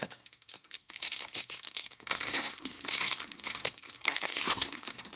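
Upper Deck hockey card pack's foil wrapper being torn open and crinkled by hand: a dense run of crackling and tearing, loudest in the second half.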